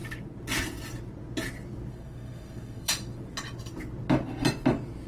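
A plate and cutlery clinking and scraping at a kitchen sink as leftovers are cleared off the plate: a few separate sharp clinks and short scrapes, spaced out over the seconds.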